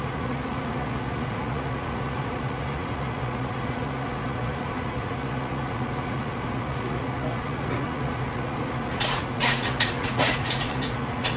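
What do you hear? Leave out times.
A steady low hum.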